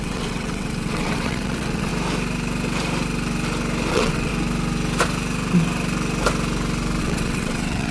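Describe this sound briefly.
A small boat engine running steadily at idle, with a few light knocks as the lid and tarp of an insulated plastic fish box are handled.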